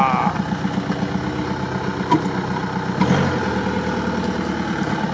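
SEAT car's engine idling with an even, rhythmic pulse as the car creeps back and forth over a flashlight; the engine sound swells slightly about two and a half seconds in.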